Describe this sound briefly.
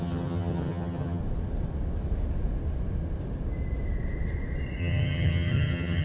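Dense, steady rumbling noise from an experimental film's soundtrack played in a screening room.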